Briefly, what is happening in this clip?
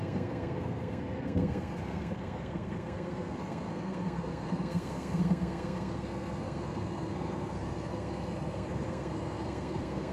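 Caterpillar C13 ACERT diesel engine of a 2009 NABI 416.15 transit bus with a ZF Ecomat transmission, running steadily.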